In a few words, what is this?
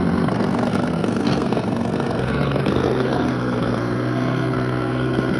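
motorcycle engine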